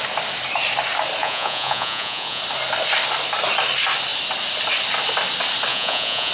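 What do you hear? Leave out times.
Paint roller rolling wet concrete paint over rough rendered concrete, giving a soft sticky crackle of irregular clicks, over a steady high cicada drone.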